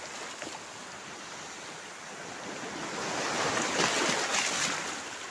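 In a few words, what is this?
sea waves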